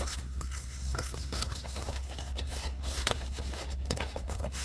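Paper cards and journal pages rustling and tapping in a series of short, irregular handling noises as they are shuffled and turned, over a steady low hum.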